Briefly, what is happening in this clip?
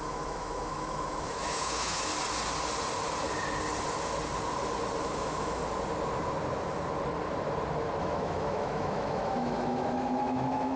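Osaka Metro 80 series linear-induction-motor subway train pulling out of an underground station: a steady hum.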